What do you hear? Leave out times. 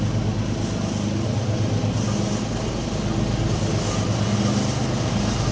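Small gasoline engines of a Craftsman 12.5 hp lawn tractor and a 13.5 hp Swisher pull-behind mower running at a steady speed.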